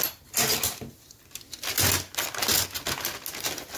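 Hard plastic model-kit sprues clicking against each other and a clear plastic bag crinkling as they are handled and slid into the bag. There are several sharp clicks, the loudest about two seconds in, with lighter rustling in between.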